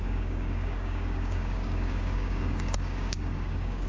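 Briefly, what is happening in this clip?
Stihl top-handle chainsaw idling steadily.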